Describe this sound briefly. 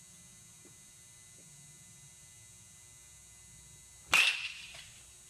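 A Marucci baseball bat hitting pitched balls.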